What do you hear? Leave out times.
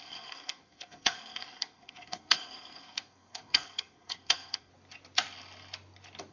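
Rotary dial of an Automatic Electric 3-slot payphone being dialed: a string of sharp, unevenly spaced clicks as the dial is pulled round and let spin back, number after number.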